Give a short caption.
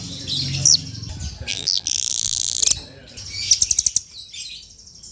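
Blue nuthatch calling: rapid runs of sharp, high chirps and trills in dense bursts.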